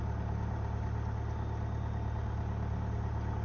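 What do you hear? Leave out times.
Cessna F152's four-cylinder Lycoming piston engine and propeller running steadily at low power during taxi, a steady low drone heard inside the cabin.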